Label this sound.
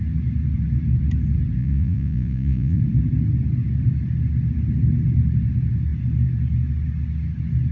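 rainstorm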